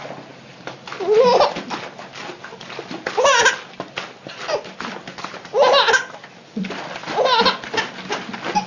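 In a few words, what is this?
baby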